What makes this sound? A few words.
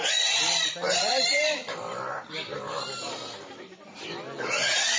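pig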